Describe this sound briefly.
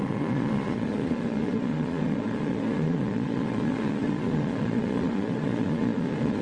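Gas forge running with a steady, loud noise.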